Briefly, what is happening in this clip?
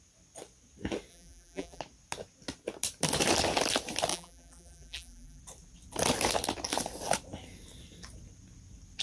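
Banana chips being bitten and chewed close to the microphone: a run of scattered crisp crunches.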